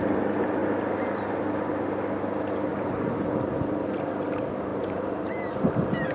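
River water gurgling and lapping along the shore under a steady low hum, with a few short, high, falling bird chirps.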